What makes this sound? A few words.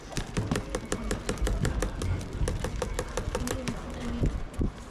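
cardboard fan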